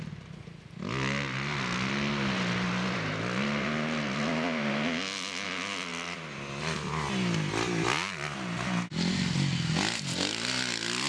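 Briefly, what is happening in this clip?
Motocross dirt bike engines revving hard and backing off, their pitch climbing and dropping again and again as the bikes ride and jump the track. The sound breaks off abruptly a few times between passes.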